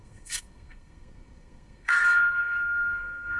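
A single bell-like chime from a phone timer starting, one clear tone that begins about two seconds in and slowly fades. It follows a brief soft rustle or tap a little under half a second in.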